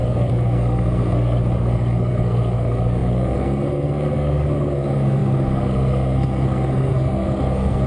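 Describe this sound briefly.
Piper PA-28-151 Warrior's four-cylinder Lycoming engine and propeller droning steadily, heard from inside the cockpit on final approach.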